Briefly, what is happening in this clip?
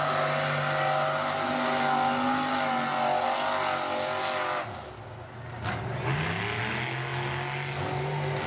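Mega truck's engine revving hard as the truck churns through a mud pit, its pitch climbing and falling again and again.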